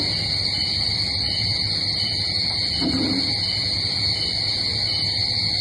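A steady high-pitched drone over a low hum, with two short soft sounds, one just after the start and one about three seconds in.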